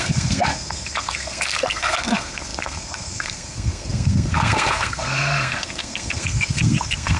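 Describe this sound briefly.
Hands and flopping catfish splashing and slapping in shallow muddy water: a run of irregular splashes and squelches as the fish are grabbed by hand.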